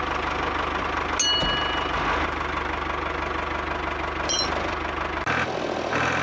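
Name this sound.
motor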